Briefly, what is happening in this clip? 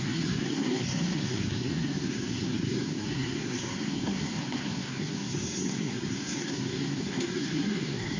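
Steady low rumble of distant motor traffic.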